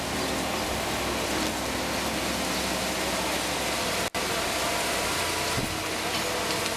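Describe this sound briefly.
Boat travel lift's engine running steadily as the lift drives across the yard carrying a sailboat in its slings.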